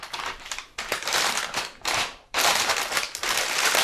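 Clear plastic bag crinkling as it is pulled open and a spool of 3D printer filament is slid out of it, in uneven bursts that are loudest in the second half.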